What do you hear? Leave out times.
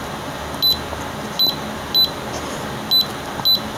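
iCarsoft i930 handheld scan tool beeping at each button press as its menu is scrolled.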